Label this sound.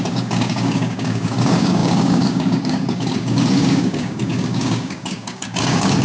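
car engine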